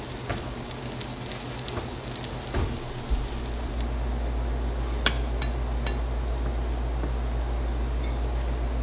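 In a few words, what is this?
frying food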